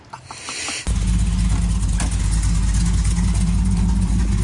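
Straight-piped V8 in a VS Holden Commodore, running with no exhaust. It comes in suddenly, loud, about a second in and holds a steady, deep idle.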